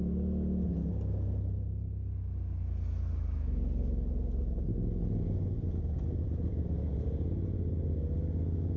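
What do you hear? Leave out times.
Side-by-side UTV engine running as it climbs a dirt trail, its pitch rising and falling as the throttle is opened and eased.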